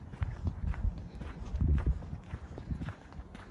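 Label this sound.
footsteps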